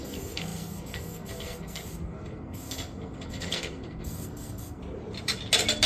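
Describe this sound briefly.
Paint sprayer hissing in short bursts as its trigger is pulled and released, with a few sharp clacks, over a steady low hum.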